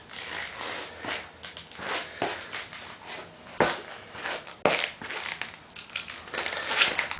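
Scattered clicks and knocks of objects being handled, with sharper knocks about three and a half and four and a half seconds in and the loudest just before the end; the vacuum motor is not running.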